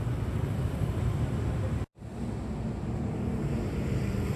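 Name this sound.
traffic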